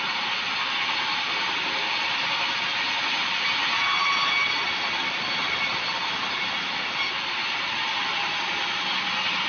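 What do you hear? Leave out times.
Sawmill band saw headrig running and ripping bengkirai hardwood: a steady hissing noise whose tone shifts a few times as the cut changes.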